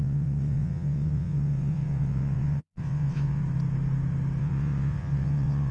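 A steady low engine-like hum that cuts out completely for a moment about two and a half seconds in.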